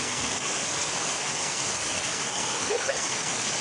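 Heavy tropical downpour falling on a wet concrete yard and street: a steady, even hiss.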